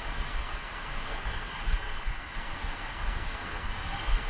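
Steady rushing water noise with an uneven low rumble.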